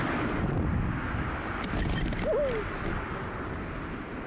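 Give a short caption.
Street and traffic noise with wind rushing over the microphone of a moving e-bike.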